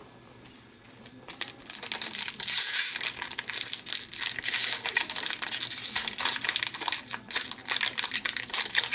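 Wrapper of an Upper Deck Series 1 hockey card pack crinkling and tearing as it is pulled open by hand. The crackling starts about one and a half seconds in and keeps going.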